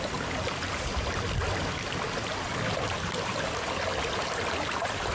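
Steady, soft wash of flowing river water around a drifting canoe, with a few faint ticks.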